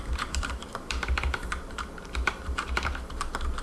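Typing on a computer keyboard: a quick, irregular run of key clicks over a low steady hum.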